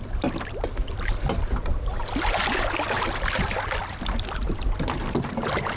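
Conger eel thrashing and splashing at the surface against a wooden boat's hull, with water slapping and a steady low wind rumble on the microphone. The splashing is heaviest about two and a half to four seconds in.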